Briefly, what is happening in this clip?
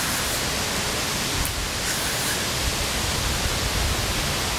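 Steady wind noise through the forest canopy.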